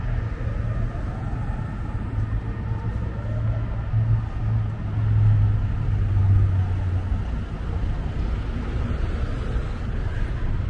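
City street traffic with a steady low rumble from cars, and one car passing close by and loudest about halfway through.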